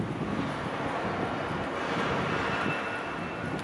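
City street traffic noise with wind on the microphone; a passing vehicle swells about halfway through, carrying a faint high whine.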